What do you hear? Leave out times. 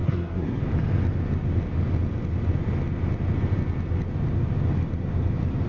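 A small cargo ship's engines run as a steady low rumble while the ship moves slowly in to dock.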